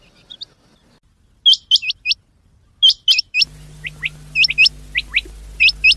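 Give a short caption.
Rain quail calling.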